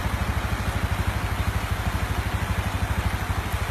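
A small engine idling steadily, with an even low throb of about ten beats a second.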